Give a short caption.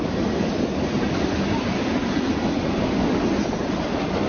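Freight cars of a long mixed freight train rolling past, a steady rumble with the wheels clicking over the rail joints.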